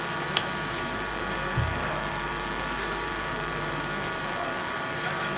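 Steady electrical hum over quiet room tone, with a faint click just under half a second in and a soft low thump about one and a half seconds in.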